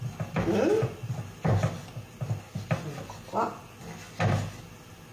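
Kitchen knife cutting guanciale on a wooden cutting board: about half a dozen irregular wooden knocks, roughly one a second, as the blade strikes the board.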